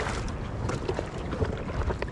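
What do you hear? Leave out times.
Small sea waves splashing and lapping against a kayak's hull.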